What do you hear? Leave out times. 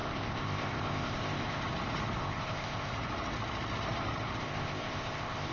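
Vintage tractor engines, among them a Massey Ferguson 35's, running steadily while pulling mounted ploughs through stubble.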